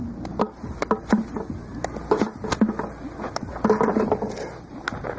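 Softballs tossed into a player's hands and dropping into a plastic bucket: a series of sharp, short knocks a second or so apart.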